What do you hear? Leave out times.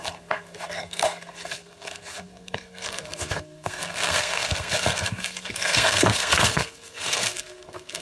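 Tissue paper rustling and crinkling as it is pulled back from cedar shoe trees in a cardboard box.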